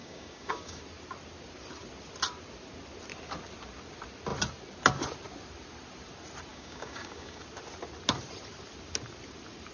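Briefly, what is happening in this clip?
Scattered clicks and knocks of plastic and metal being handled while a kerosene heater is opened for refuelling and a plastic fuel can's spout is set into its filler.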